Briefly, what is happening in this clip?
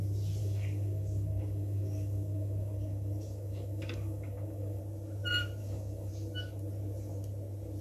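A steady low hum.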